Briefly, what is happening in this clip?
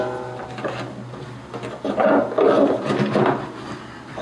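Hands handling the silk strings and coiled string ends of a gayageum, with scattered soft knocks and rubbing against the wooden body.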